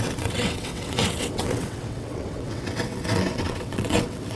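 Orange-handled sewing scissors snipping across fabric in a series of short, unevenly spaced cuts along a marked line.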